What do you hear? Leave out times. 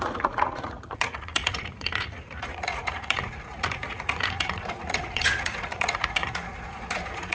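Marble-run balls rolling and clattering along plastic TrixTrack wave slopes, wooden track pieces and plastic spiral chutes: a steady run of quick clicks and rattles.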